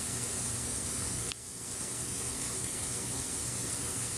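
Burger patties and chopped onions sizzling on a flat-top griddle, a steady high hiss. Two brief sharp clicks break it, about one and a half seconds in and near the end.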